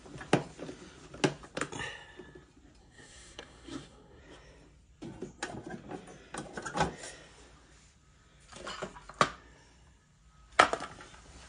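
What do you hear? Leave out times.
Irregular plastic clicks, knocks and rattles as a refrigerator condenser fan motor in its plastic shroud is hooked and pushed by hand into its mounting bracket.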